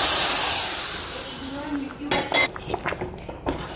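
Hot ghee and roasted vermicelli hissing as they hit the milk, the hiss fading away over about two seconds. Then a steel ladle knocks and clinks against the steel pot a few times as the mixture is stirred.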